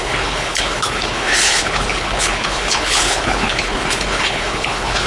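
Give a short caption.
Eating at a bowl of rice: scattered small clicks of chopsticks against a ceramic bowl.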